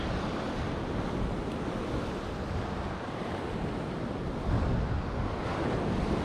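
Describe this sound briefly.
Waves breaking and washing up a beach, with wind buffeting the microphone; the level swells and eases slowly.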